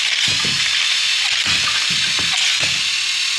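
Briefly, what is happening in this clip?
Motor-driven Lego Technic gear mechanism whirring steadily.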